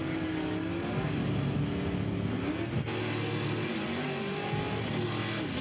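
Ford V8 drag cars doing burnouts, engines revving hard with the hiss of spinning tyres. The sound breaks off abruptly about halfway and a second car's burnout follows.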